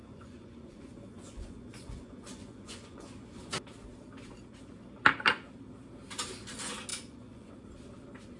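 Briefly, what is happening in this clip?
A metal spoon clinking and scraping in a ceramic bowl as breadcrumbs are stirred with butter, among scattered clicks and knocks of things handled on the counter.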